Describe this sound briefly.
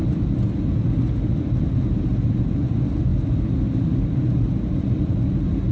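Steady low roar of engine and airflow noise inside the passenger cabin of a Boeing 737-800 in flight, with no change in pitch or level.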